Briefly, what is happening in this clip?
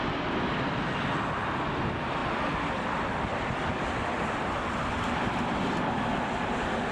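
Jet airliner engines, a loud steady rush of noise.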